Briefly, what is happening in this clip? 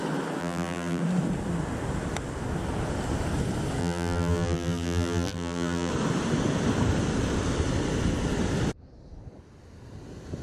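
Water pouring over a concrete canal spillway weir, a steady rushing noise, with wind on the microphone.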